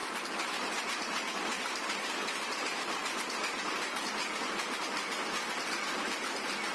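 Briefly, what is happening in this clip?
Several power looms running together, making a loud, steady, fast mechanical clatter.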